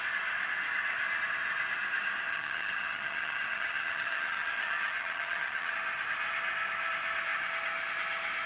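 Model train running steadily along layout track: a pair of BNSF diesel model locomotives pulling cars. The running sound is even and unbroken, with a faint steady tone beneath it.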